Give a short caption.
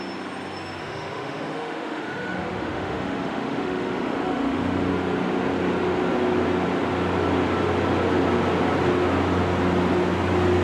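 Class 143 'Pacer' diesel multiple unit running along the platform.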